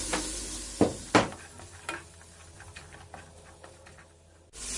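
Onion and carrot in butter frying faintly in a pan as diced onion is tipped in from a glass bowl, with two sharp knocks about a second in. Then only light scattered clicks of the vegetables being stirred, and the steady frying sizzle comes back suddenly near the end.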